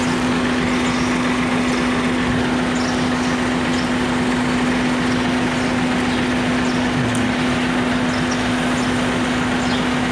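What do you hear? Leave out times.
Heavy diesel truck idling: a steady hum with a constant droning tone that does not change.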